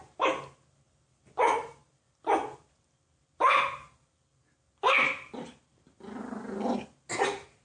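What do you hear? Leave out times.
Yorkshire terrier barking: about a dozen short, sharp barks at irregular intervals, some in quick pairs.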